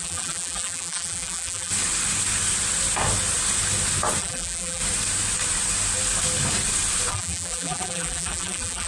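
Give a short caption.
Chopped onion frying in oil in a nonstick pan.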